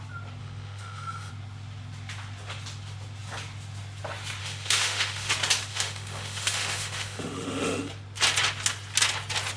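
Newspaper rustling and crinkling in short bursts, about halfway through and again near the end, over a steady low hum.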